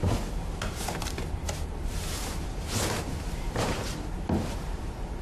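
Soft footsteps and rustling of clothing from a person moving in a quiet room: light taps and brushing sounds, roughly one a second, the firmest two near the end.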